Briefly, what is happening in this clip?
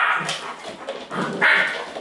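Bouvier des Flandres puppy barking in a string of sharp barks.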